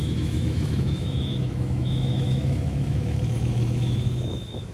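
Lamborghini Huracán's V10 running at low revs as the car pulls slowly past, a steady deep drone that fades away near the end.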